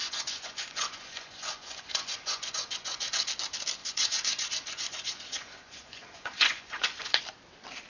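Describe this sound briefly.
Scissors cutting through a sheet of paper: a long run of quick crisp snips and paper rustling.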